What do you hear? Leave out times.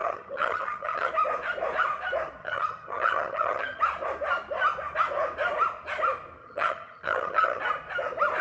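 Several dogs barking and yipping, many rapid barks overlapping with no break.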